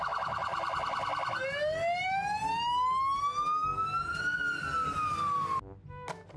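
Police siren: a fast warbling yelp at first, then a wail that rises slowly in pitch and falls again, cutting off abruptly near the end.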